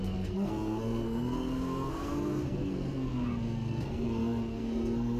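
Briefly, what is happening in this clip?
BMW 323ti's straight-six engine heard from inside the stripped-out cabin, revving up and falling back again and again as the car accelerates hard and lifts off through the slalom.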